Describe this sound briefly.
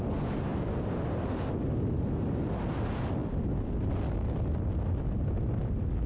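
Strong wind rushing and buffeting over the microphone in skydiving freefall, with the hiss swelling a few times along the way.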